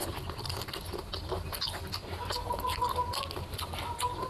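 A ripe jackfruit bulb being bitten and chewed close to the microphone: irregular mouth clicks and smacks.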